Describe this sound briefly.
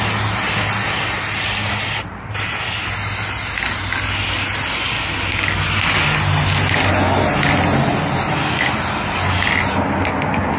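Aerosol spray-paint can hissing in long sprays.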